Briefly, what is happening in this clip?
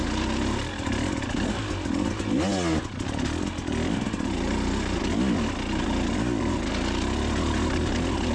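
KTM enduro dirt bike engine working at varying revs over rough forest singletrack.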